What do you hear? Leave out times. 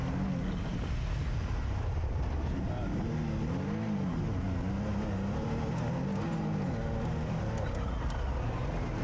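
Can-Am Maverick side-by-side's engine heard onboard, revving up and falling back again and again as it is driven hard over rough ground.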